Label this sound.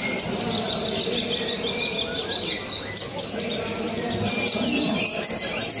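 songbird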